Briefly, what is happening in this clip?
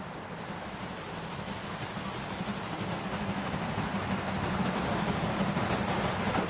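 Steam locomotive C58 239 working past at close range with its train, heavy exhaust under load, getting louder as it nears.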